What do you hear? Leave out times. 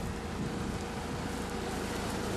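Homemade off-road truck's engine running hard under load at close range, its tyres churning through swamp mud and reeds. The truck is pulling on its front axle only.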